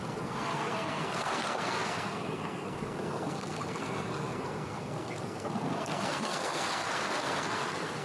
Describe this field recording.
Recorded using a SoundDevices Mixpre3 and a Sennheiser 8050 stereo set.